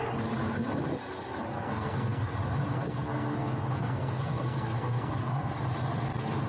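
Speedboat's outboard motor running with a steady low drone.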